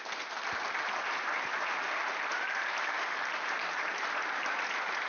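Audience applauding: many hands clapping in a dense, steady patter that starts at once and keeps going.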